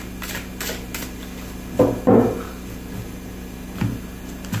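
A deck of tarot cards being handled on a table: faint card flicks in the first second, then two louder soft knocks about two seconds in and lighter ones near the end.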